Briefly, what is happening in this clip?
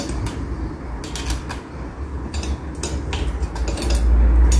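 Front wheel holder being fastened to a bike rack deck with an Allen key.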